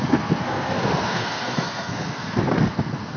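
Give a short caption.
Wind rushing over the microphone of a bicycle-mounted camera while riding fast.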